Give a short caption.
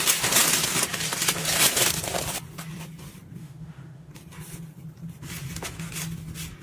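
Close-up handling of product packaging: plastic film and a clear plastic box crinkling and rustling.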